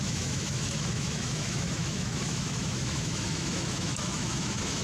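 Steady low rumbling background noise with a few faint ticks.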